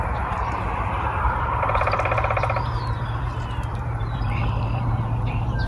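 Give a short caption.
Woodpecker drumming on hollow wood.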